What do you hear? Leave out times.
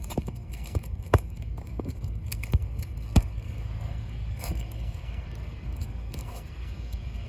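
Bagged and boarded comic books being flipped through in a cardboard box: plastic sleeves crinkling and scraping, with a run of sharp clicks as the books slap against each other, over a steady low hum.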